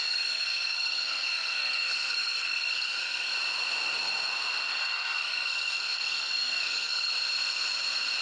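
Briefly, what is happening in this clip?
McDonnell Douglas F-15C Eagle's twin Pratt & Whitney F100 turbofan engines running at taxi power: a loud, steady, high-pitched jet whine.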